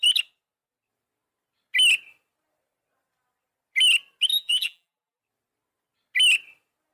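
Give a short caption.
Sooty-headed bulbul (kutilang) calling.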